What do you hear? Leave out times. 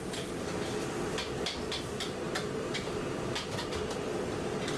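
A metal spatula scraping and clanking against a steel wok as pad thai noodles are stir-fried, with a steady rush from the gas wok burner underneath.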